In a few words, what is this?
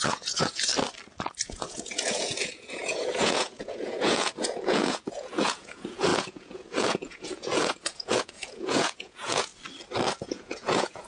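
ice chewing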